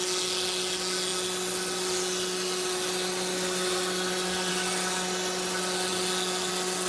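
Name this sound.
CNC router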